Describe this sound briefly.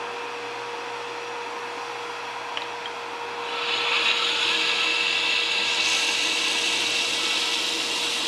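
Belt grinder running with a steady hum.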